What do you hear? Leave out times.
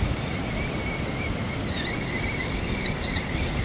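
Wind rumbling on the microphone over open sea, with a faint, wavering high-pitched whine.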